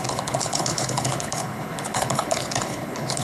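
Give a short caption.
Typing on the 15-inch MacBook Air M2's scissor-switch Magic Keyboard: a fast, continuous run of light key clicks, a few strokes sharper than the rest.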